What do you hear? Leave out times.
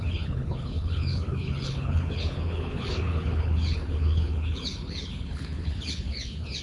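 Small birds chirping, many short calls one after another, over a low steady rumble.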